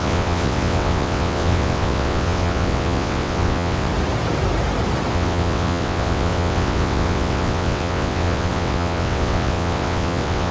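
Steady, even rushing noise with no distinct events in it.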